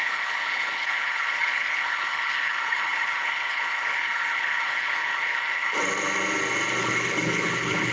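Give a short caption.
A few light clicks.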